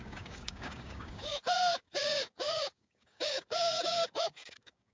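Small pneumatic die grinder run in several short trigger bursts, each a high steady whine with air hiss, as it cuts around the raised lettering of a wooden casting pattern. The bursts start about one and a half seconds in and stop about four and a half seconds in.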